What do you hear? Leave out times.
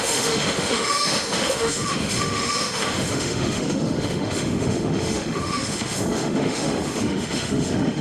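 A train rolling along the station tracks, its wheels clattering over the rails with a steady rumble.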